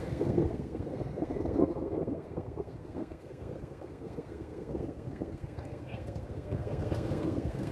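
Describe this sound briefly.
Motor scooter riding along a street: its small engine running, with wind noise on the microphone.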